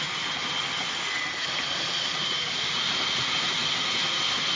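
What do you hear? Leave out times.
Vertical band saw running steadily and cutting through a rain tree log, with a high whine over the machine noise.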